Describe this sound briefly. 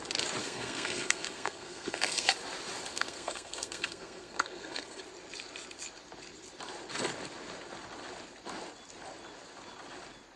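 Dry reed stalks rustling and crackling as a person moves through a reed bed, in irregular bursts.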